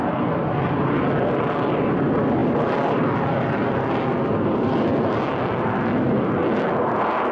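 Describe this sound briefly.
Twin turbofan engines of a Sukhoi Su-57 fighter in a display flight, loud and continuous.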